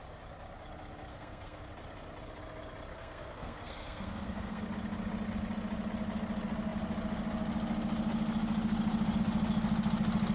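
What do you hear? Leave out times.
Mercedes-Benz Actros 4140 tipper truck's diesel engine idling.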